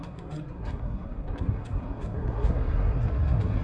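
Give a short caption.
Wind buffeting the action camera's microphone as an e-bike rides along a park path.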